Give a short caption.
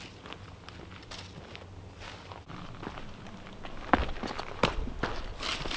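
Footsteps crunching on dry leaf litter and rock.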